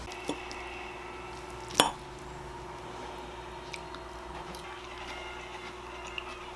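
Metal fork and spoon clinking and scraping on a ceramic pasta plate while spaghetti is twirled and eaten: one sharp clink about one and a half seconds in, then a few light taps, over a steady low hum.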